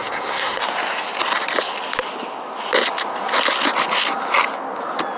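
Rustling and scraping with several sharp clicks, from someone moving about on the pavement under the truck and handling the phone that films.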